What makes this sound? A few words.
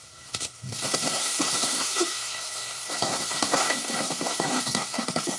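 frying food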